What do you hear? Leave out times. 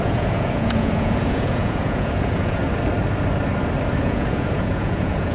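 MAN TGA 18.530 truck under way.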